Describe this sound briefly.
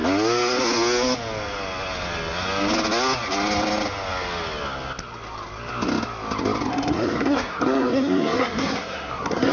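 Dirt bike engine heard from on the bike, revving up and falling back over and over as the throttle is worked through a tight wooded trail.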